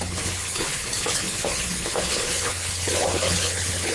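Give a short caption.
Metal spoon stirring and scraping green peas and chopped tomatoes frying in oil in a metal pot, over a steady sizzle, with repeated irregular scrapes against the pot.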